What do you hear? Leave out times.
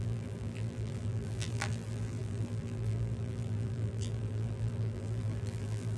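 A steady low hum runs throughout, with a few scattered light clicks and taps of someone eating.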